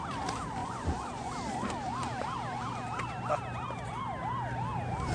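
Several sirens sounding at once: a fast yelp sweeping up and down about four times a second over slower wailing glides, with a low hum underneath. Two short sharp clicks, about a second in and halfway through.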